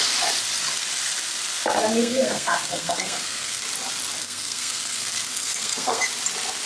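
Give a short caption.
Chopped onions sizzling steadily in hot oil in a wok, being fried until reddish. A metal spatula stirs them, scraping and knocking against the pan now and then.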